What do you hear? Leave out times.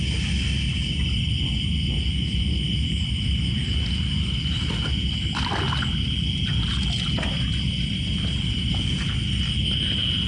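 Chorus of night insects droning, one steady high-pitched trill, over a low steady rush from the swollen, fast-flowing river.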